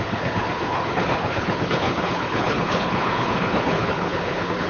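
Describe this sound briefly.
Running sound of a Tobu 800 series electric motor car (MoHa 804-2) between stations: a steady rumble with rail-joint clickety-clack and a thin motor whine.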